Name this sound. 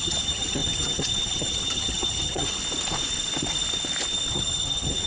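footsteps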